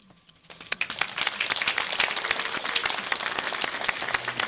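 An audience applauding, many hands clapping, breaking out about a second in and carrying on steadily.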